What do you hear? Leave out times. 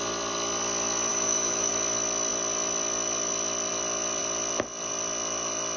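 Kobalt portable air inflator's pump motor running steadily while it inflates a Onewheel tire on its hub to seat the bead.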